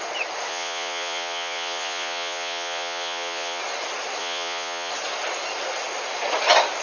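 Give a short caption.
Steady outdoor background hiss from an open-air enclosure.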